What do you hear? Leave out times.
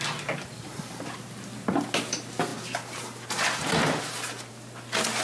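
Scattered knocks and clicks of people moving through a tiled house.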